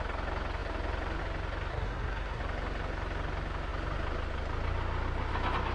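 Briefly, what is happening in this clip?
Farm tractor's diesel engine running with a knocking clatter.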